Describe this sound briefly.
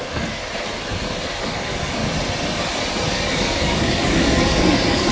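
Steam train of a class 86 tank locomotive and passenger coach moving on the track.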